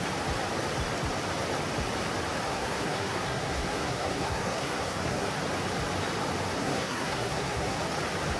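Mountain river rushing over boulders in small cascades: a steady, loud rush of water that starts abruptly and cuts off near the end.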